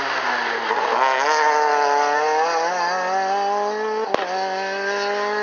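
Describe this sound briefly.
Rally cars on a tarmac stage, the first a BMW E30 3 Series, engines revved hard, the pitch dropping and climbing again and again through gear changes.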